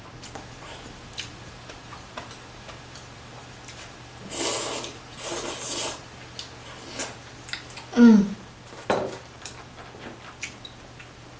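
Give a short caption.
Noodles being slurped in several short bursts, with light clicks of chopsticks against a stainless steel pan.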